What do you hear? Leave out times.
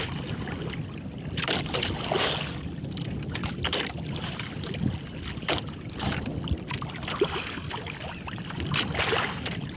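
Water slapping and lapping against a small outrigger boat at sea, with wind on the microphone and scattered sharp knocks and clicks.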